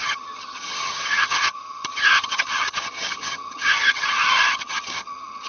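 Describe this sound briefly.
Parting tool cutting into a spinning sycamore log on a wood lathe, flattening its curved end: a scraping cut that comes in uneven surges.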